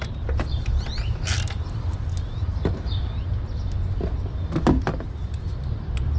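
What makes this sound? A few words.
impact wrench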